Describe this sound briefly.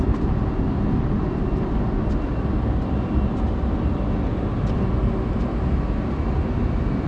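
Steady mechanical background noise of shop machinery: a low hum with a faint higher whine, and a few faint clicks.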